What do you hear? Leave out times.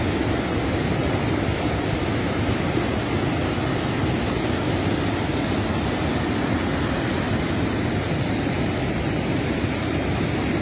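Muddy floodwater rushing steadily across open ground: a constant, even rushing noise with no breaks.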